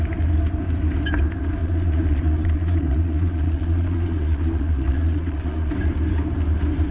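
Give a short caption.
Steady rumble of wind and road noise while riding, a constant low drone with a faint hum above it and scattered light ticks.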